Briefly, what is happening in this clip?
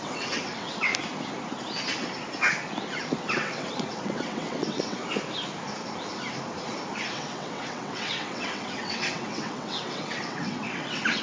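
Many short, high chirping calls scattered throughout over a steady outdoor background hiss, with a few sharp clicks.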